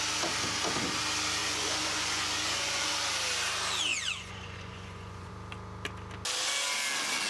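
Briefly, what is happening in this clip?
Angle grinder cutting through the seized seat-box fixings on a Land Rover Series 3 body in two long cuts, each ending with the disc spinning down in a falling whine.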